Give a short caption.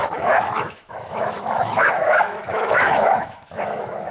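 Dogs growling and barking in a rough play fight, in quick clusters of snarls and barks with short pauses between them.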